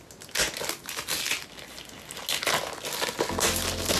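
Plastic shrink-wrap being torn open and crinkled off a hardcover book, in irregular crackles that start about half a second in and get busier in the second half.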